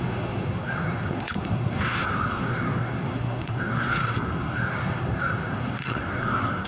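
Crows cawing repeatedly, call after call, over a steady outdoor hush. A sharp snap close by about one and a half seconds in, with smaller clicks later, as a banana is opened and peeled.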